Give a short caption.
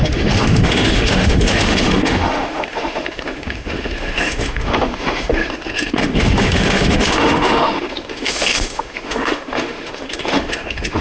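Hardtail mountain bike riding down a dirt trail: tyres rolling over soil and rocks with the chain and frame rattling and clattering over the bumps.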